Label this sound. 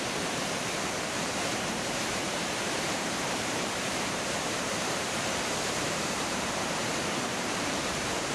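dam outflow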